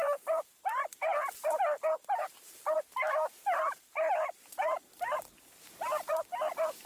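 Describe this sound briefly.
Beagles baying on a rabbit's trail.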